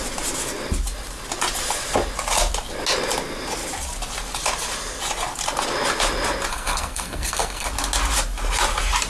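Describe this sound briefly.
A cardboard retail box and its plastic packaging being opened by hand: scattered rustling and crinkling with small clicks and taps.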